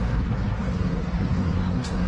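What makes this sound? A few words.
engine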